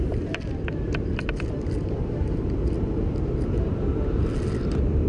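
A steady low rumble, with scattered sharp clicks and scrapes from the action camera being handled and moved.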